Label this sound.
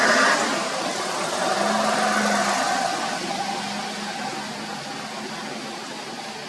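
ambient noise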